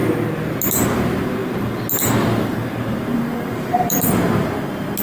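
A handful of faint, sharp computer clicks, spaced a second or more apart, the last few in close pairs.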